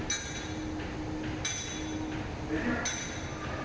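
Metal gym weights clanking: three sharp, ringing metallic clinks about a second and a half apart.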